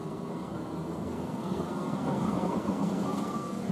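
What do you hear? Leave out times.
Electric tramcar, Blackpool Corporation No. 167, passing by on its rails.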